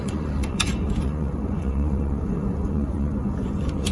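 Low steady background hum with a couple of faint clicks in the first second, from fingers handling the ink dampers on a UV printer's print head.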